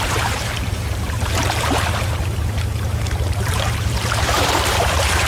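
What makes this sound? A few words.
sea waves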